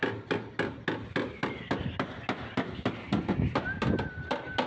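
Hammer blows on a car's sheet-metal body panel, a rapid even rhythm of about four strikes a second, as a dent is beaten out. A short high steady tone sounds a little after three and a half seconds in.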